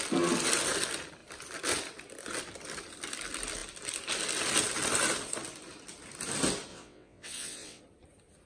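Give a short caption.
Clear plastic bag crinkling and rustling as it is worked off a small telescope.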